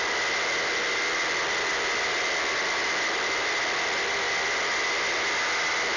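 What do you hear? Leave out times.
Paramotor engine and propeller running steadily in flight: a loud, constant drone with a steady high whine on top.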